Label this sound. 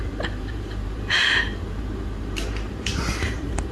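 clicks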